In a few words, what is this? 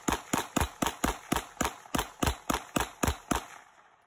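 pistol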